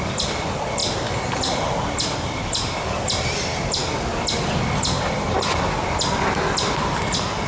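A chipmunk chipping: short high-pitched chirps repeated steadily about twice a second, the alarm call a chipmunk gives with predators close by.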